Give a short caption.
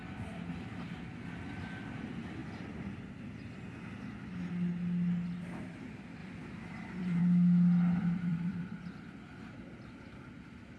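Freight train of flatcars loaded with steel coils rolling slowly past, wheels rumbling steadily on the rails.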